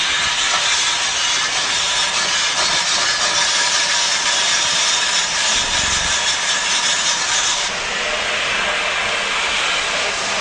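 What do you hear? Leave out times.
Garden hose spraying water into a metal grill, a steady hiss of water on metal as it rinses out the oven cleaner and loosened grime.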